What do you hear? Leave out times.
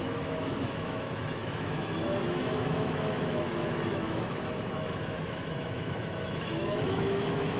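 JCB 3DX backhoe loader's diesel engine running as the machine drives along, heard from inside the cab.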